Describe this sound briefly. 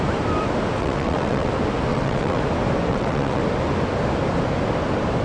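Steady rush of flowing water from a mountain stream or river, an even hiss with no breaks.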